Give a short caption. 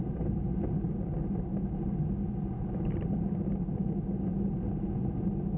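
Steady low drone of a car cruising at an even speed, heard from inside the cabin: engine and road rumble, with a few faint ticks now and then.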